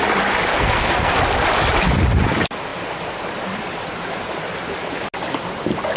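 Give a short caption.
Shallow rocky stream rushing over stones, louder and quieter by turns.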